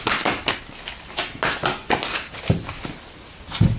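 A deck of oracle cards being shuffled by hand, a run of quick, irregular light clicks, then a soft thump near the end as a card is laid down on the cloth-covered table.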